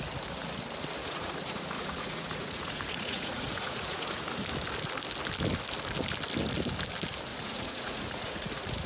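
Steady rain falling, a dense hiss of drops striking hard surfaces, with a few short low thumps about five and a half seconds in.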